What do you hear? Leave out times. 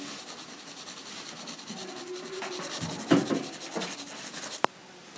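Graphite pencil scratching softly on paper while shading, in faint strokes.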